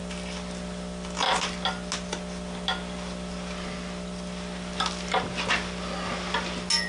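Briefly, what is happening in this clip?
Scattered short clicks and scrapes of a butchering knife working against bone and joint as a deer's hind quarter is cut free along the sacrum, over a steady low hum.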